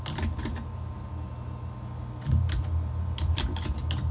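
Computer keyboard keystrokes: a handful of separate clicks in short irregular runs as a word is typed, over a low steady hum.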